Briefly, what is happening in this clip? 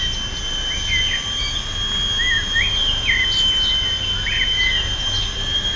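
Carson EC145 DRF micro RC helicopter's small electric motor and rotors whining steadily, the pitch wavering a little as the throttle changes. Birds chirp now and then over it.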